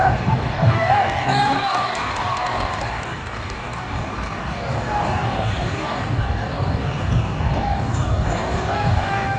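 A basketball bouncing on a hardwood court in a large gym, under a steady hubbub of background voices from players and spectators.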